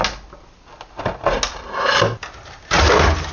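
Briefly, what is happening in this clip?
Wooden case and small metal parts of an antique mechanical horse-racing game being handled and taken apart by hand: irregular scrapes, rubs and clicks in clusters with short pauses.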